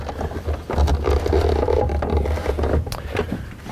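Plastic refrigerator ice maker assembly being pulled partway out of its mount: faint scraping and rubbing of plastic on plastic with a few small clicks.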